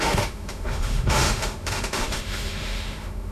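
Rustling handling noise from a pen and notebook being moved about, in three short bursts, then a small click near the end.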